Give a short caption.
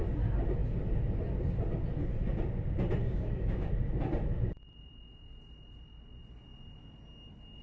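Tram running at speed over ballasted track: a loud steady rumble of wheels on rail with rattling clicks.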